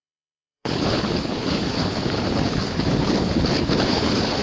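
Strong wind blowing across the camera microphone, a loud, dense rushing noise with a heavy low rumble, starting abruptly about a second in after dead silence.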